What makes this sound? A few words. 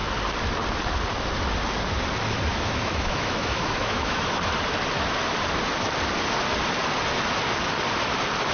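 stream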